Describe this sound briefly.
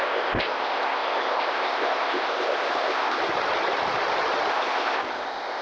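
River water rushing steadily.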